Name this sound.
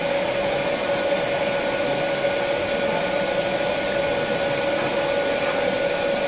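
lathe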